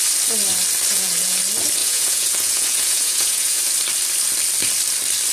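New York strip steak sizzling steadily as it sears in a hot pan, with a few light clicks from the tongs as the steak is turned and pressed.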